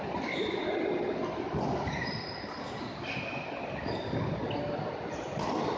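Badminton rally: rackets striking the shuttlecock in sharp cracks, the loudest near the end, and short high squeaks of court shoes on the floor, echoing in a large hall.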